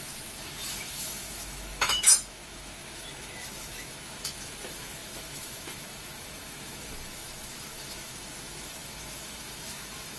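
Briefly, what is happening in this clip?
Spaghetti and tuna frying in a stainless steel wok, a faint steady sizzle.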